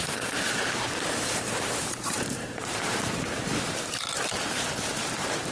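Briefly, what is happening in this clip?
Kindling of a newly lit campfire crackling.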